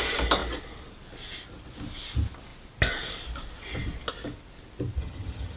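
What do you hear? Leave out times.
Handling noises as a T5 grow light tube is laid on a metal frame and pressed down onto double-sided gel tape.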